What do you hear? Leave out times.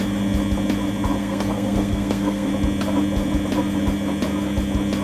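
Beko front-loading washing machine on its wash tumble: a steady motor hum with two constant tones, water and towels sloshing, and faint regular ticks.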